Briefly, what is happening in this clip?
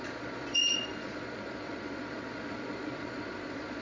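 Touch controls of a glass-ceramic hob being pressed.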